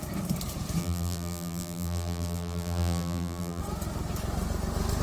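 John Deere tractor's diesel engine running steadily under load while pulling a plough through grassy ground. It grows louder from about two seconds in.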